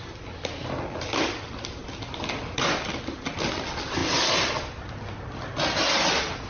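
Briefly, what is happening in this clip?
Wrapping paper being torn and crumpled as a Christmas present is unwrapped, in a series of short rustling bursts.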